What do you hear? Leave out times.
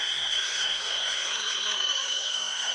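Milwaukee M12 Fuel Gen 2 cordless hammer drill, in drill mode, driving a 5-inch PowerLag screw into wood under heavy load. It gives a steady brushless-motor whine whose pitch sags slightly as the screw goes deeper.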